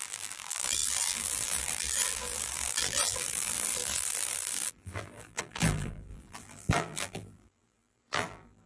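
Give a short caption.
Cubes of steamed bun frying and sizzling in hot oil in a wok, stirred with scrapes and knocks against the pan.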